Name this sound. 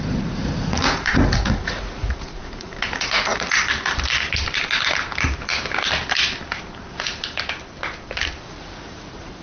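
food wrapper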